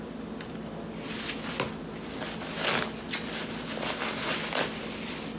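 Chewing, then a paper towel crinkling and rustling as it is handled and wiped across the mouth, with several sharp clicks, the loudest a little over four seconds in. A steady low hum lies underneath.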